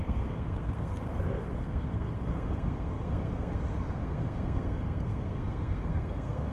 Bruno-Apitz-Straße, Berlin Buch - appartement building block, night ambience
night ambience within Plattenbau building block, voices, someone's whisteling
(SD702, Audio Technica BP4025)